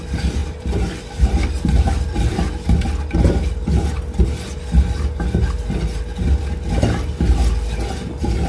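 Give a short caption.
Hands scrubbing raw sardines with coarse salt in a pan, an irregular wet rubbing and squishing.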